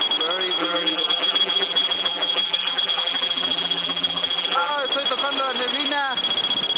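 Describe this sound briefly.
Wind rushing over the microphone during a tandem paraglider flight, a steady loud noise, with brief voice-like calls now and then.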